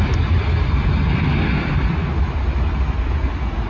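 Jet engines of a Sundair Airbus A320-family airliner at takeoff thrust on its takeoff roll, heard from a distance as a steady low rumble.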